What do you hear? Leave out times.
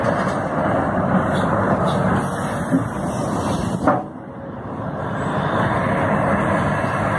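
Large Volvo crawler excavator's diesel engine and hydraulics running under load while it digs and loads a dump truck.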